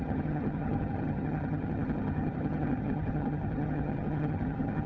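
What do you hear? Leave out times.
Ducati Multistrada motorcycle engine idling steadily.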